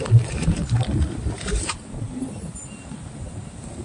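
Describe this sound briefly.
Thin black plastic nursery bag crackling and rustling as it is peeled by hand off a sapling's root ball, with some low thuds of handling.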